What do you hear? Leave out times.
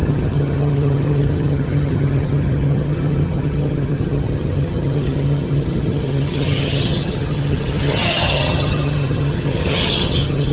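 Steady low road rumble of a car driving at speed, heard from inside the cabin, with several brief louder swooshes as traffic goes by.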